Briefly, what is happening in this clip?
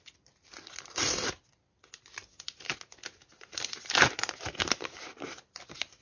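A paper sticker packet being torn open by hand.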